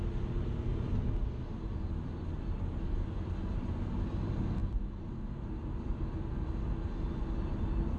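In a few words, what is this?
car horn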